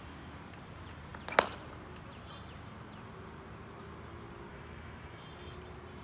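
A single sharp crack of a cricket bat striking the ball, about a second in, over a steady low background rumble. A much fainter click comes near the end.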